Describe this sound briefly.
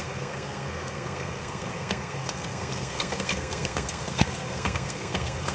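Chopped onions sizzling in hot oil in a clay pot, over a steady low hum.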